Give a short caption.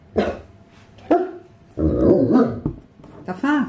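A dog vocalizing.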